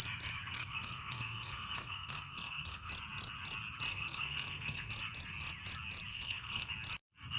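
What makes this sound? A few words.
cricket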